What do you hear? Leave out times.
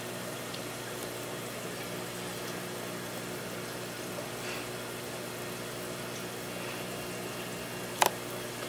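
Aquarium running: a steady hum from its pump or filter, with water bubbling at the surface.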